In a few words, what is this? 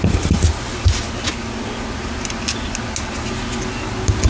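screwdriver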